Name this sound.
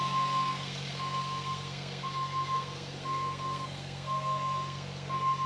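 backup alarm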